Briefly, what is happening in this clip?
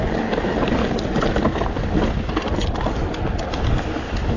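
YT Decoy mountain bike descending a rocky dirt trail at speed: steady tyre and wind noise on the microphone, shot through with constant clatter and knocks from rocks, chain and suspension.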